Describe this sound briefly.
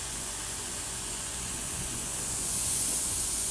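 Bench grinder running, its spinning wheel giving a steady high hiss over the motor's hum.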